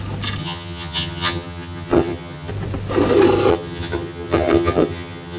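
Scattered clicks and scrapes in a wooden budgie nest box lined with wood shavings, with a longer scraping rub a little past halfway and a quick run of sharp clicks near the end. A faint steady hum sits underneath.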